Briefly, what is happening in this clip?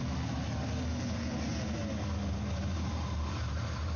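A loud, steady low engine-like drone.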